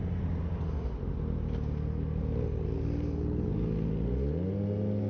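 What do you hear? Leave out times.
Yamaha XJ6 inline-four motorcycle engine running at low speed.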